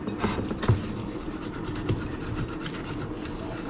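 Half a lemon rubbed back and forth over the skin of a raw palometa on a ceramic plate: a steady wet scrubbing made of many small scrapes.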